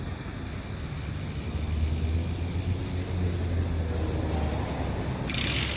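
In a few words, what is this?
bicycle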